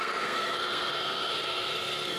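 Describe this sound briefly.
Radio-controlled scale MAN truck running: a steady, engine-like sound with a high whine.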